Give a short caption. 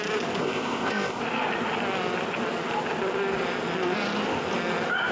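A honeybee colony humming on the comb, a steady buzz that wavers in pitch.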